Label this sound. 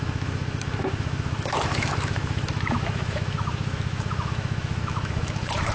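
water splashing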